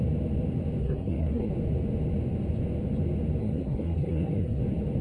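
Steady cockpit noise of an Airbus A319 taxiing, a continuous low rumble from the engines at taxi power with faint steady high tones above it.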